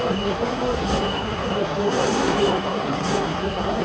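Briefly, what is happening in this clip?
Waterfall rushing steadily as water pours over a rock face into a pool, with a few brief hissy splashes.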